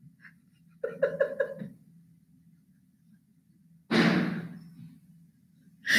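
A man laughing hard: a run of short "ha-ha" pulses about a second in, then a loud breathy burst of laughter about four seconds in and another near the end, over a steady low hum.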